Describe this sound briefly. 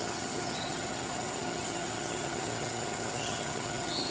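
Steady faint hum of several fixed tones over an even hiss, with faint short chirps now and then.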